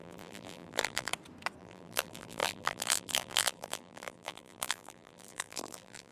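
Scissors cutting through a stiff clear plastic blister pack, the plastic crackling and snapping in irregular clicks as it is cut and pulled apart.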